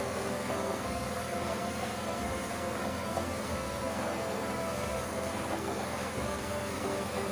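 Pressure washer running, its pump motor droning steadily with a low throb that comes and goes, while the water jet hisses against a motorcycle's bodywork.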